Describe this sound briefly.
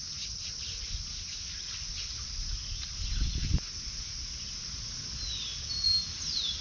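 Steady chorus of insects, a continuous high drone, over a low rumble.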